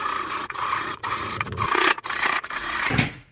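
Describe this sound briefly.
Work sounds of PVC pipe fittings being handled on a plywood board: scattered knocks and clicks.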